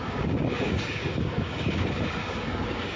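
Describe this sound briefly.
Inside the cab of a Howo heavy truck under way: the diesel engine running with road and wind noise, an uneven low rumble that swells a few times.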